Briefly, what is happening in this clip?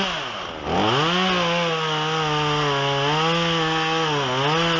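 Craftsman chainsaw cutting hardwood sawmill cutoffs. It revs up and drops back several times and holds a steady pitch through the longer cuts.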